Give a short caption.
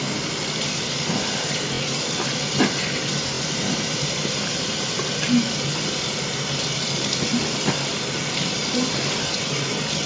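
Bathroom tap running steadily into a sink, with scattered splashes as water is scooped up and onto the face to rinse off face wash.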